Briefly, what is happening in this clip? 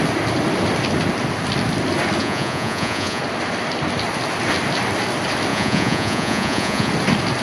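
Heavy rain falling steadily during a thunderstorm.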